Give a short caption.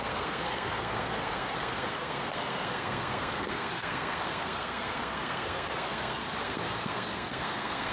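Steady rushing outdoor background noise with small birds chirping now and then.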